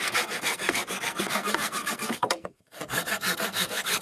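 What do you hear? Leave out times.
Hand saw cutting through a green bamboo culm in long runs of quick back-and-forth strokes, stopping briefly a few times.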